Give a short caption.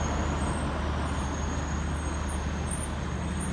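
A long string of Union Pacific streamlined passenger cars rolling past close by.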